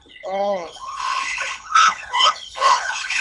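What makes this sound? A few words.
goose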